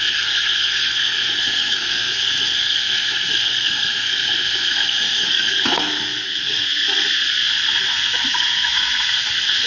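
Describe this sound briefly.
A continuous steady shrill chorus of insects.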